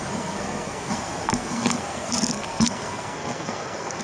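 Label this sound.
river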